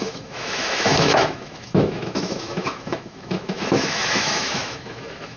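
A wooden cabinet shelf being shifted into place on top of an upside-down lazy susan turntable, with soft sliding scrapes and three wooden knocks, about one, two and four seconds in.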